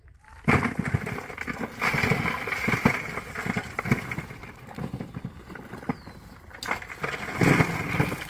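Clods of hard, dry earth tipped from a bucket onto a corrugated metal sheet: a long clattering rattle of lumps and grit landing on the metal. It starts about half a second in and comes in surges, loudest near the start and again near the end.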